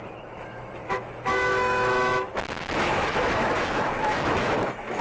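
Car horn honking: a short toot about a second in, then a steady blast lasting about a second. It is followed by about two seconds of loud rough noise over the road noise.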